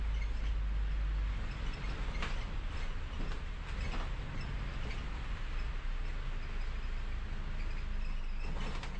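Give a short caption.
Double-decker bus running, heard from the upper deck: a steady low engine and road rumble with occasional knocks and rattles from the bus body.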